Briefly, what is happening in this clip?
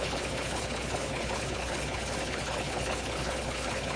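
Isuzu 6BG1 inline-six diesel engine idling steadily, freshly run after a partial overhaul.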